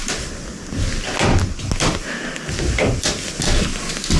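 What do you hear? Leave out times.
Footsteps and knocks on old wooden floorboards: a few separate, irregular thuds.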